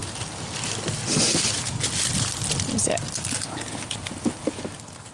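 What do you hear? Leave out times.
Soft rustling and scattered small clicks from hands and clothing handling an animal.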